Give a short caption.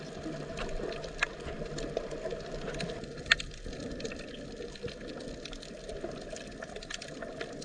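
Muffled underwater water noise picked up by a submerged camera: a steady low rushing sound with scattered faint clicks.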